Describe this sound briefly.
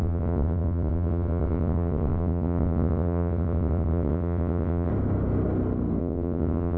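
Harley-Davidson Sportster S's Revolution Max 1250 V-twin running through its stock exhaust while riding.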